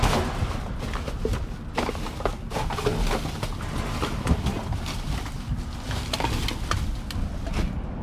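Plastic trash bags and cardboard boxes being rummaged through by hand in a dumpster: crinkling and rustling with scattered knocks, over a steady low rumble. The crisp rustling thins out about a second before the end.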